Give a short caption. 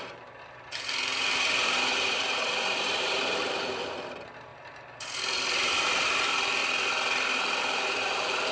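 A 3/8-inch bowl gouge cutting the inside of a spinning wood bowl blank on a lathe.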